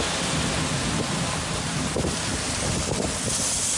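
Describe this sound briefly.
John Deere S790 combine harvester and a tractor pulling a grain cart, working alongside each other in a corn field: a steady noise of machinery mixed with wind buffeting the microphone.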